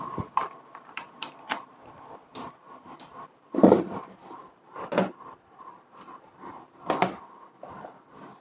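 Light handling noise: scattered clicks and knocks of a white plastic projector lamp and its power cable being moved on a tabletop. The louder knocks come about three and a half, five and seven seconds in.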